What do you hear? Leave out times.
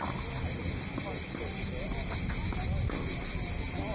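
Tennis rally on a clay court.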